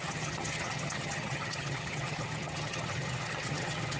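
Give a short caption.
Battered chicken wings deep-frying in a pot of hot oil: a steady bubbling sizzle full of small crackles.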